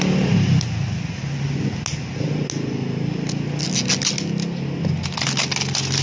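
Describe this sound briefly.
Plastic shrink wrap being picked at and peeled off a cardboard box.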